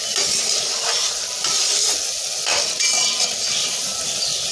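Sugar syrup bubbling in a steel pot while a flat metal spatula stirs it, scraping and knocking against the pot a few times, loudest about two and a half seconds in. The syrup is nearly ready, just starting to turn sticky.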